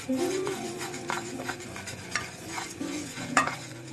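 Split urad dal being stirred and scraped with a spatula in a hot nonstick pan, the dry lentils rattling across the pan surface in a series of uneven strokes as they roast toward golden brown.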